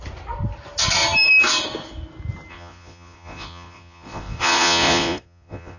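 Steel livestock pen gate or panels being handled, rattling and squeaking in two bouts: one about half a second in with a brief squeak, and another near the end.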